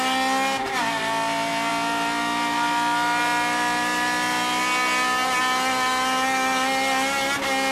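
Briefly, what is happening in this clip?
Honda Civic VTi's 1.6-litre VTEC four-cylinder engine heard from inside the cabin, pulling hard with its pitch climbing slowly through each gear.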